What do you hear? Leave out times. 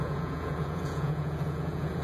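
John Deere tractor engine running steadily as the tractor drives along, heard from inside the cab.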